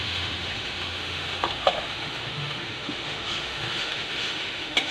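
Turmeric, chilli and cumin spice paste sizzling steadily in hot oil in a steel kadai as a little water is poured in, with a few light clicks of a metal spatula about two seconds in and again near the end.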